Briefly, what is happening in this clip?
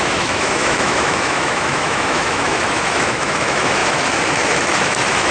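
Steady rain and wind on a greenhouse roof, heard from inside as an even, unbroken hiss.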